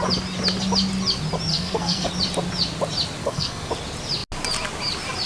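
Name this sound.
chick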